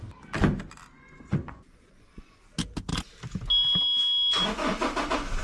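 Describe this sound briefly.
Knocks and thumps of gear being loaded into an SUV.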